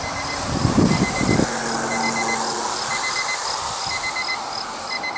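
Insects chirping in an even rhythm about twice a second, joined from about one and a half seconds in by short high beeps in groups of four, about once a second. Wind buffets the microphone between about a half and one and a half seconds in.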